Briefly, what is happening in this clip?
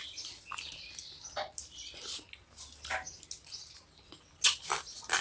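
People eating fish head curry and rice by hand: wet chewing, biting and mouth smacks, heard as a string of short, sharp clicks, with fingers squishing rice and curry on steel plates.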